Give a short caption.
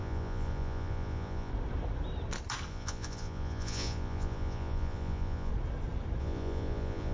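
A slingshot shot with quarter-inch steel.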